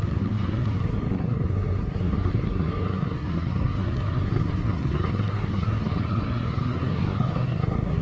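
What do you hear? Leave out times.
Motorcycle engines running steadily at cruising speed as a column of cruiser and touring bikes rides together, a continuous drone with no revving.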